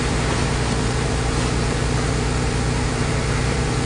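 Steady low hum under a faint even hiss: the room's background noise, with no change throughout.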